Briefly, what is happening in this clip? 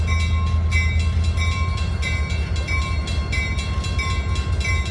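Diesel locomotive NH&I 2198 moving slowly with its engine drumming low and steady, growing louder as it draws near, while its bell rings on and on.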